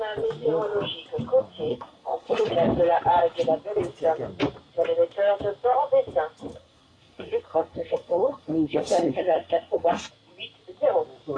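Men's voices talking in short phrases, with a brief pause in the middle and a faint steady high-pitched tone underneath.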